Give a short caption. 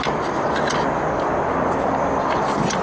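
A handful of sharp clicks and taps from roof-rack crossbar mounting hardware as its bolts are turned and tightened by hand, over a steady background hiss.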